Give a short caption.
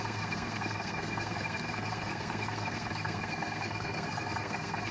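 Optare Solo bus's diesel engine idling, steady and loud with a regular pulsing beat, sounding terrible; the uploader takes it for a worn-out, poorly maintained engine.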